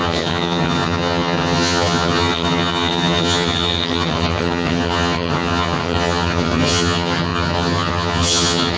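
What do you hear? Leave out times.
Chalk writing on a blackboard: scattered light taps and strokes with a few brief high squeaks, over a steady hiss that slowly fades.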